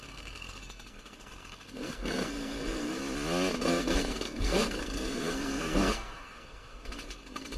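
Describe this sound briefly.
Two-stroke engine of a 1999 Yamaha YZ125 dirt bike, heard from its on-board camera, revving up and down again and again as it is ridden along a rough trail.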